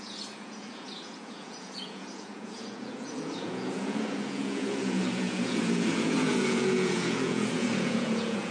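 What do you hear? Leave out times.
Birds chirping in quick short calls over a steady low hum.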